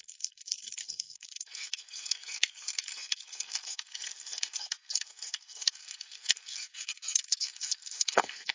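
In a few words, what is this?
power tools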